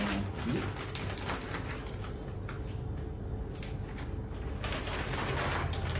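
Plastic wrapping crinkling and rustling as a bagged gaming-chair backrest is lifted from its cardboard box and carried, in uneven bursts: loudest at the start and again about five to six seconds in.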